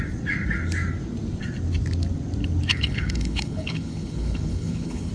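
Small sharp plastic clicks and taps as the joints of a plastic action figure are moved by hand, a handful in the middle and a single louder one near the end, over a steady low outdoor rumble.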